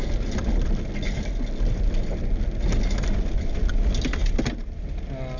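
Car driving over a rough dirt track, heard from inside: a steady low rumble of road and engine noise with sharp knocks and rattles, the loudest two a little past four seconds in.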